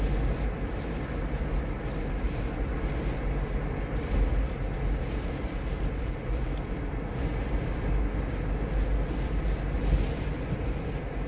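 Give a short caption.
Steady low rumble of a car driving along a paved road, heard from inside the cabin: engine and tyre noise.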